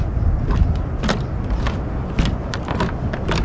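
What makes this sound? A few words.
footsteps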